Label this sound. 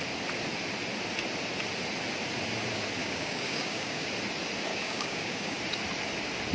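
ambient noise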